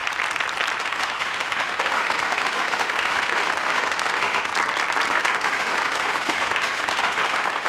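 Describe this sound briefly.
Audience applauding.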